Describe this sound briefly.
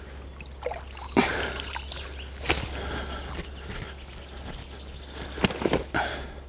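Landing net being lifted out of the water with a carp inside: a few sudden splashes and rustles of net and water.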